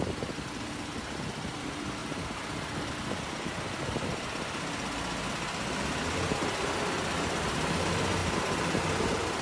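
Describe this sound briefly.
Isuzu FTR truck's diesel engine idling steadily.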